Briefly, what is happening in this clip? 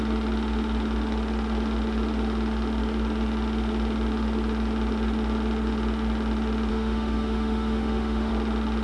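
Steady mechanical hum of a home-movie film projector's motor and fan running.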